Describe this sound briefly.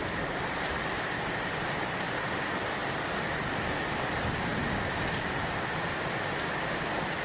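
Steady rain falling in a thunderstorm: an even hiss with faint scattered drop ticks.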